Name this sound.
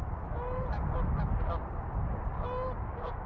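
goose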